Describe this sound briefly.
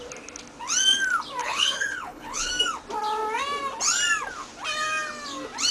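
Young kittens mewing.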